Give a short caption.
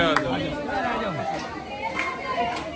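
Several people talking at once, indistinct overlapping chatter.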